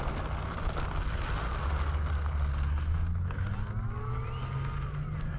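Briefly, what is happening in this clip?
Electric motor and propeller of a radio-controlled Mustang model at low taxi throttle: a low hum that steps up and down in pitch, with a faint high whine that comes and goes.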